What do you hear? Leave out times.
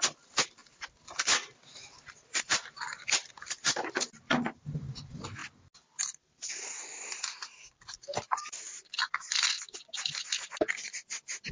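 Aerosol spray paint can hissing in short repeated bursts.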